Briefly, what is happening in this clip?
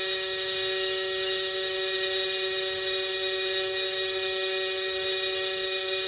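AC TIG welding arc on thin aluminum, run from an Everlast 210EXT on a triangle waveform with the AC frequency at about 200 Hz: a steady, even-pitched buzz that does not break.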